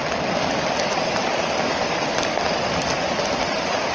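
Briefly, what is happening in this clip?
Steady rain falling on river water and reeds, an even hiss.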